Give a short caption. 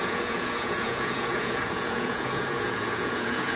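Hanabishi stand mixer running steadily, its beater whirling through thick chocolate cake batter.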